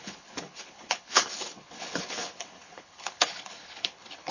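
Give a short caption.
Cardboard box being opened by hand.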